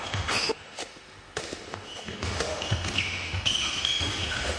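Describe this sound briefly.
Handball players' shoes squeaking sharply on a sports-hall floor as they cut and block, with a handball bouncing and thudding in between, echoing in the large hall.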